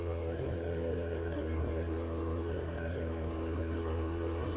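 Small 4-horsepower Chinese outboard motor running steadily, pushing a canoe along at about 6 mph on a speed run.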